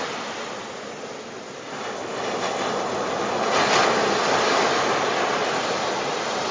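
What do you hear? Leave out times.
Ocean surf washing up onto a beach: a steady rush of breaking water that swells and eases as each wave comes in and draws back, several times over.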